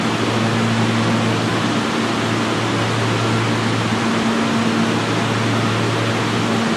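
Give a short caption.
Stationary Kawasaki R160B subway train idling: a steady hum of its air-conditioning and auxiliary equipment.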